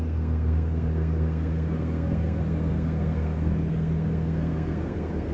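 Merlo telehandler's diesel engine running steadily close by, a low even drone.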